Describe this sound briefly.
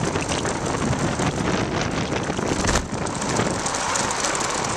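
Steady wind rush and road noise on a bicycle-mounted camera's microphone during a fast road-bike descent.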